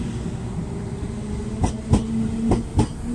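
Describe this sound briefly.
JR Kyushu 787-series electric train moving along a station platform, its wheels clacking over rail joints, with a motor whine that rises in pitch as the train picks up speed.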